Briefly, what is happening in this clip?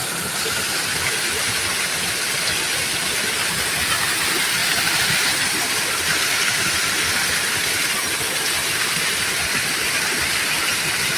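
Small stream of water gushing over rocks while a plastic jerrycan is held in the flow and filled.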